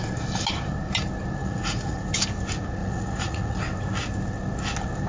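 Mouth sounds of chewing a spoonful of Cocoa Pebbles cereal in milk, with two sharp clicks of a metal spoon a little under a second in, then small faint ticks. A steady low hum runs underneath.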